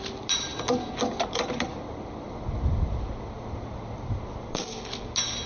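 Two .22 rimfire shots from a CZ 457 rifle, each answered about half a second later by the ring of the bullet striking a steel plate target: the first ring comes just after the start, following a shot fired a moment before, and a second sharp crack and ring come near the end. A few lighter clicks follow the first ring.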